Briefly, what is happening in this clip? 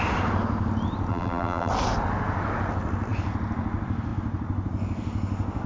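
Motorcycle engine running with wind rush while riding.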